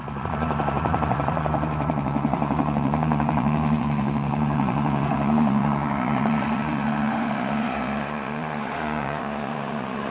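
Helicopter running in flight, heard from aboard: a steady engine and rotor hum with a rapid, even chop from the rotor blades. It grows louder in the first second, then holds steady.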